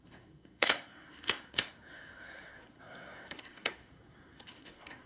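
A handful of sharp clicks and taps as coloured pencils are handled, swapped and set down, the loudest about half a second in.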